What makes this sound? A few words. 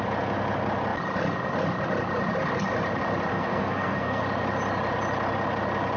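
truck engine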